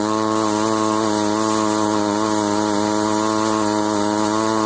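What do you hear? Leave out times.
Sachs Dolmar KMS-4 chainsaw's single-rotor 58 cc Wankel rotary engine running at high speed under load while the chain cuts through a log.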